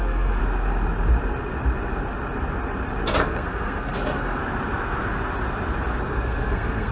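Steady low rumbling background noise, with one brief sharp sound about three seconds in.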